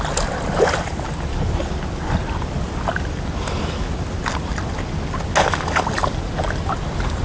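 A wire-mesh fish keepnet full of fish lifted out of shallow water: splashing and dripping, with scattered clicks and rattles of the wire mesh, the sharpest about half a second in and about five and a half seconds in, over a steady low rumble.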